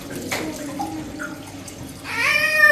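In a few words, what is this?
animal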